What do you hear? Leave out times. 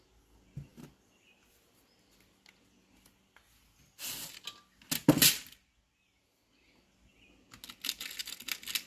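A nail being hammered into a wooden rod with a Nikon Z9 camera body instead of a hammer: a few single knocks and some clattering.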